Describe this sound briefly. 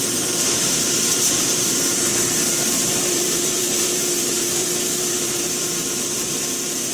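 Cable Management C1 wire granulator system with a 25 hp granulator running as it chops Romex and THHN wire and separates clean bare copper chops from the plastic insulation.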